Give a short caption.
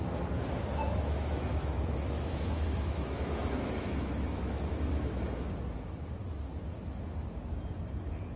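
City street traffic.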